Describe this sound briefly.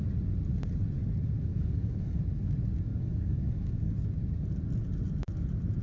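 Cabin noise aboard a Boeing 777 rolling on the ground.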